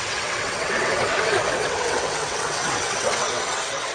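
Scale RC crawler trucks driving past over dry leaves: their electric motors and geartrains whine, the pitch rising and falling with the throttle, over a steady hiss.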